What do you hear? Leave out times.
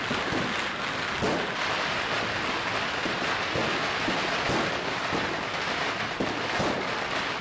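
Fireworks and firecrackers going off in a run of separate sharp bangs and crackles.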